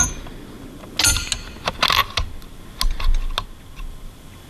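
Gear handled close to the microphone: a string of sharp clicks and light metallic clinks in small clusters, stopping about three and a half seconds in.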